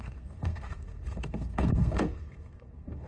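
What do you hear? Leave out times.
Handling noise inside a car cabin.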